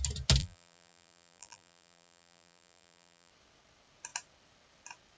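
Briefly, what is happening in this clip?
Computer keyboard typing.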